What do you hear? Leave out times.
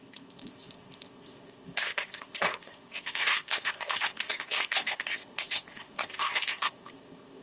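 Typing on a computer keyboard.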